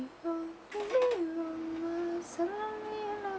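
A young woman singing softly to herself without accompaniment, close to humming: a few long held notes, with a brief rise in pitch about half a second in and then two sustained notes.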